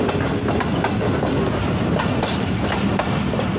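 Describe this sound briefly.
Passenger train coaches passing close at speed, wheels clattering over the rail joints in a steady loud rush.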